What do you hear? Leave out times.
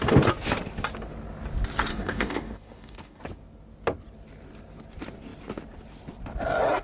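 Gear being handled.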